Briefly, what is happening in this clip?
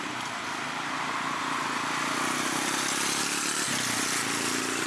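A motor vehicle passing by: its engine and road noise grow louder.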